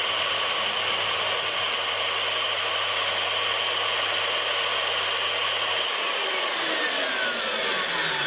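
Fein KBM 50 Auto magnetic core drill cutting a 20 mm hole through 12 mm S235 steel under automatic feed: a loud, steady run. About six seconds in, the drive cuts out and the motor winds down, its pitch falling steadily.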